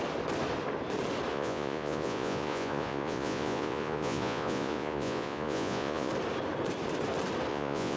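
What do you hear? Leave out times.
Firework display going off in a dense, unbroken run of bangs and crackles from bursting shells and rising comets.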